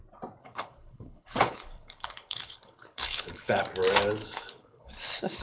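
Trading cards and a foil pack being handled: light clicks, rustles and cards sliding against one another. A brief wordless vocal sound comes about three and a half seconds in.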